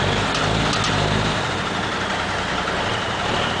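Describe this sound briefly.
Diesel engine of a semi-truck tractor running as it slowly pulls a heavy trailer.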